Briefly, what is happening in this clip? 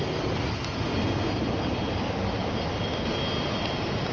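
Jet engine noise of a Boeing 777 landing.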